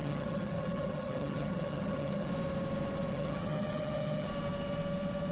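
Steady whine of a 7-inch long-range quadcopter's brushless motors and propellers in forward flight, over a low rushing noise. The pitch steps slightly higher about three and a half seconds in.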